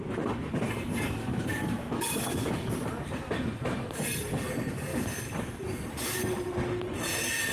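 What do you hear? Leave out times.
Passenger coach of the Sarnath Express rolling along the track, heard from its open doorway: a steady rumble with wheels clicking over rail joints.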